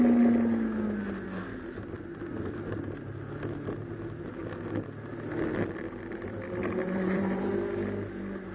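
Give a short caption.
Honda K20A VTEC four-cylinder engine in a Toyota MR-S, heard from inside the cabin, revving hard.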